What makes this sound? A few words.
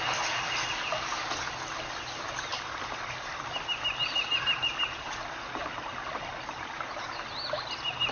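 songbird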